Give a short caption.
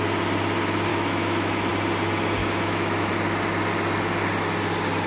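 Engine of a rail-mounted track maintenance machine running at a steady, even drone.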